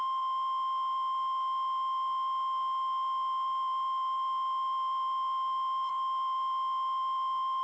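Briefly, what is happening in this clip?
Steady 1 kHz line-up tone of the kind that goes with SMPTE colour bars, a single unbroken pitch held loud and unchanging.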